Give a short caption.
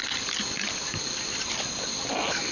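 Steady high-pitched insect chorus, drawn out without a break, with a few sharp clicks and brief scrapes as hands work the line on the gravel close by.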